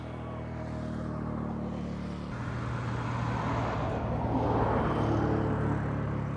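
A motor vehicle's engine running, growing louder to a peak about four and a half seconds in and then fading as it passes by.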